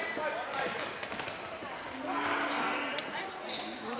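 Voices of people shouting in a sports hall, with one long drawn-out call about two seconds in, and a sharp knock of a ball being kicked near the end.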